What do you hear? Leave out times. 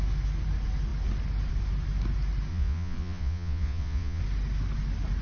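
Steady low rumble of outdoor background noise with a faint hiss over it.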